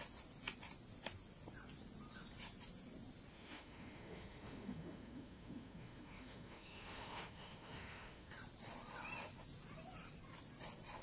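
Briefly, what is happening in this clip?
Steady high-pitched insect chorus, with faint scattered clicks and knocks.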